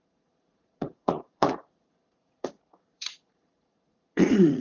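A woman with a chest cold coughing: three quick coughs about a second in, a couple of smaller brief sounds, then a longer voiced cough or throat clear near the end.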